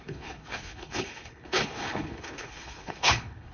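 A foil-faced polyurethane insulation board being pushed and worked into a timber floor frame: irregular scraping and rubbing of board against wood, with a few sharp knocks, the loudest about three seconds in.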